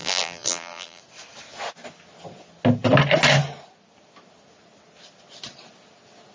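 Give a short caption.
Hand saddle-stitching of leather held in a wooden stitching pony: scattered clicks and rasps as the needles are pushed through the stitching holes and the thread is pulled through.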